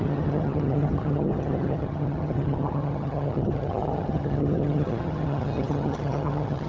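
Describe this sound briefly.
Wind buffeting a phone's microphone outdoors: a continuous low rumble that swells and eases in gusts.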